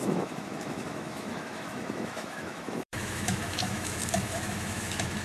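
Outdoor background of children and adults. After a sudden cut about halfway, the steady low drone of an idling engine.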